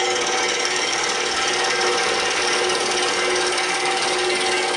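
Excalibur scroll saw running, its reciprocating blade cutting a curve through a piece of wood as the stock is turned. A steady, even cutting sound over the hum of the saw's motor.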